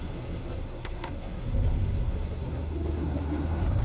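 Audi A3 1.8 20v inline-four idling, heard from inside the cabin. About a second in there are two quick switch clicks. Soon after, the engine note grows louder and heavier as the added load takes the idle down slightly and smoothly, a small dip that is much gentler than before.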